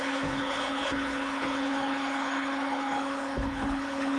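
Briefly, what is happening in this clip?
Makita router spindle on a CNC machine switched on at mid speed.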